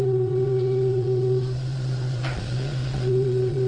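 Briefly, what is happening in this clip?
A 5/8-inch end mill roughing 6061 aluminum on a Mori Seiki horizontal machining center under flood coolant.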